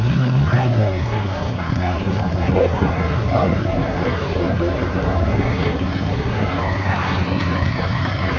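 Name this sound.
car engine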